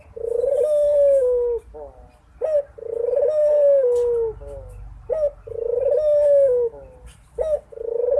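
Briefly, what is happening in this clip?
Ringneck dove (Barbary dove) cooing in a steady series.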